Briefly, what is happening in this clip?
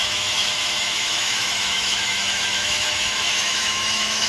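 Cajun Bandit rotisserie's electric motor running steadily, turning a spit-mounted beef rib roast to check its balance.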